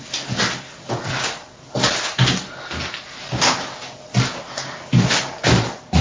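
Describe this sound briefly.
Plastic squeeze bottles of acrylic paint being set down one by one on a table, a string of irregular light knocks and clatters.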